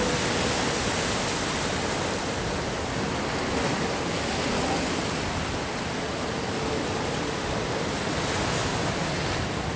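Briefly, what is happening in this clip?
Sea waves washing and breaking against a rocky shore: a steady rush of surf that swells now and then, with some wind on the microphone.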